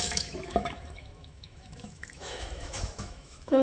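Thin stream of tap water running from a bathroom faucet onto the sink's drain stopper. It is loudest in the first half second, then drops to a faint trickle.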